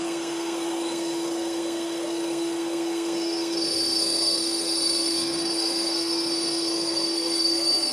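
Triton plunge router running in a router table, routing a test groove in a drawer side. A high whine joins about four seconds in, with a slight rise in level.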